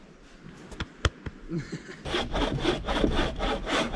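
A hand saw cutting a dry driftwood log in quick, even back-and-forth strokes, starting about two seconds in. It is preceded by a few separate sharp knocks.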